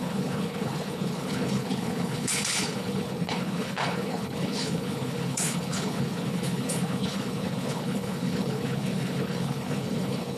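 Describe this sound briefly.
A glassblower's gas bench burner running with a steady flame noise and a faint hum.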